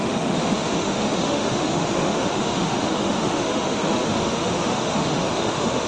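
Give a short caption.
Muddy flash-flood water rushing down a stream channel: a loud, steady rush of water.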